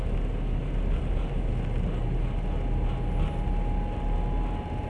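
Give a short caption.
Steady rumble of a moving passenger train heard from inside the carriage, wheels running on the rails.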